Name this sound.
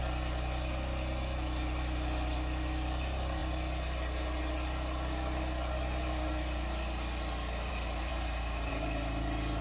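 car engine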